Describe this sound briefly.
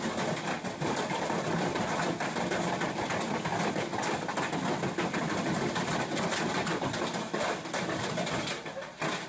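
Front-loading washing machine running a spin on a trampoline, its drum motor running while the stripped cabinet bangs, rattles and clatters as it bounces and tips.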